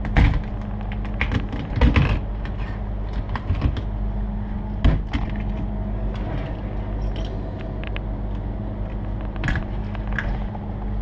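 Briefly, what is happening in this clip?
Large chef's knife cutting through a crayfish's hard shell and knocking on a plastic cutting board: sharp, irregular knocks and cracks.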